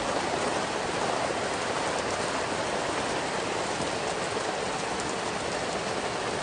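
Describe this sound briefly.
Rain falling steadily: a dense, even hiss of drops that does not let up.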